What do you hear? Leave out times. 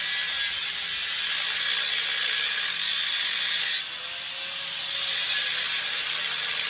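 Corded electric angle grinder running steadily against metal, grinding a notch so that a Gen 3 LS oil pan clears a Gen 4 truck.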